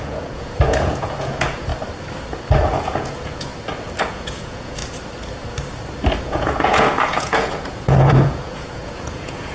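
Paper and scissors being handled at a craft table: scattered paper crinkles and clicks, a quick run of scissor snips about seven seconds in, then a louder knock a little after eight seconds.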